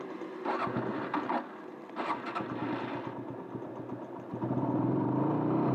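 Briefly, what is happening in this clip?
Motorcycle engine fading out as the tank runs down to reserve, with a few clicks and knocks in the quiet spell.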